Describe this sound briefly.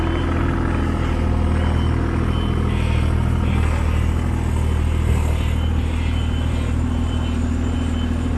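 Kubota mini excavator's diesel engine running steadily.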